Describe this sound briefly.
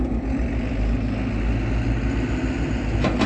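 Diesel engine of an L&T-Komatsu tracked excavator running steadily as it digs and loads soil.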